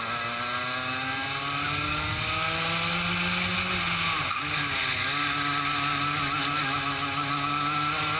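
Two-stroke racing kart engine at full throttle, its pitch climbing steadily for about four seconds as the kart accelerates. It dips briefly about four and a half seconds in, then climbs again more slowly, over wind and tyre noise.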